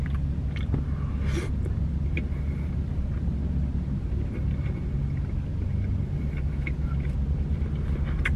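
A steady low hum in a car's cabin, with a few faint clicks and a brief rustle about one and a half seconds in as a person eats from a foam takeout box with a fork.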